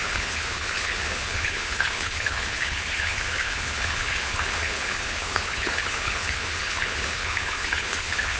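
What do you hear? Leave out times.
Lamb pieces on the bone starting to fry in oil in a cast-iron kazan: a steady sizzling hiss with scattered small pops as the oil heats up under the meat.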